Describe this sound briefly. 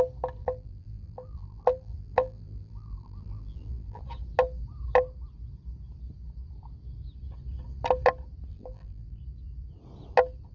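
Water buffalo grazing.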